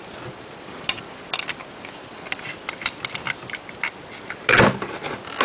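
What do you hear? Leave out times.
LEGO bricks being handled: irregular plastic clicks and short clattering bursts as pieces are picked up and pressed together.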